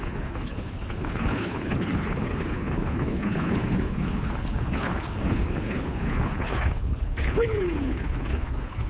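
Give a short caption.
Wind rumbling over an action camera's microphone and knobby tyres running on a dirt trail as a mountain bike rides singletrack.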